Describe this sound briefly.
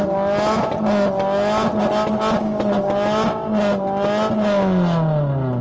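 Car engine revved and held at high revs while parked, its pitch wavering up and down in a regular pulse.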